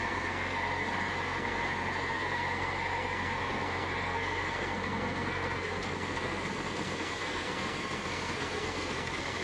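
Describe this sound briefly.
Malwa maize thresher running steadily as cobs are tipped into its feed hopper: a constant loud mechanical din over a steady low hum.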